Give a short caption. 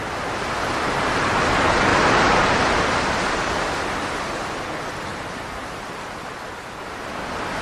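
Ocean surf.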